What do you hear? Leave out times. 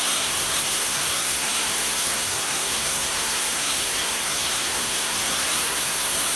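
Angle grinder with an abrasive cut-off wheel cutting through a polished steel tube: a steady, loud grinding noise with a high motor whine.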